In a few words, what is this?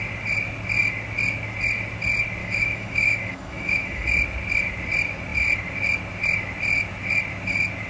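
cricket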